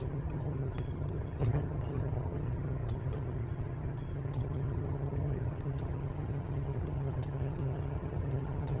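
Steady low rumble of a car, road and engine noise heard from inside the cabin, with a faint steady hum and a few scattered light clicks.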